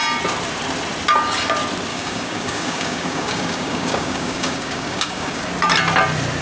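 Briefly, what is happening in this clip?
Pad thai noodles sizzling on a large flat steel pan while metal spatulas scrape and stir.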